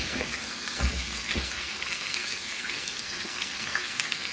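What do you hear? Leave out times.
Blacktail venison steaks sizzling in hot oil in a frying pan: a steady hiss with a few sharp clicks.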